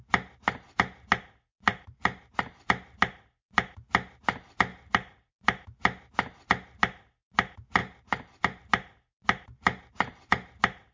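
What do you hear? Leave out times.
Knife chopping food on a cutting board.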